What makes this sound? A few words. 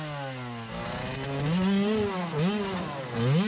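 dirt bike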